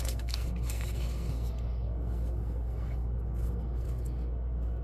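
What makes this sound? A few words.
paper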